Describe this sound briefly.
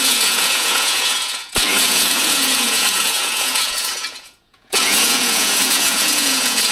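Electric mixer grinder coarsely grinding roasted peanuts, its motor and blades running in pulses with the nuts rattling in the steel jar.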